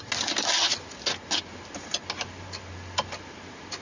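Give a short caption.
Plastic clicks and rattles from the control knob on top of a small portable fan heater being turned and handled.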